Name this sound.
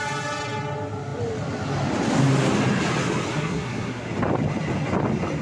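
train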